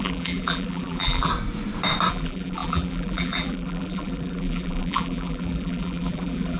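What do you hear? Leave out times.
Chopsticks and a spoon clinking and tapping against ceramic bowls while people eat.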